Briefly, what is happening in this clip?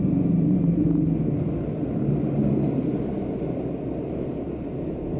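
Motorcycle on the move heard from the rider's camera.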